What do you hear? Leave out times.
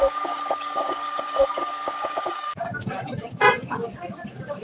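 Bench brake lathe running with a brake disc mounted on its arbor: a steady whine with light ticking.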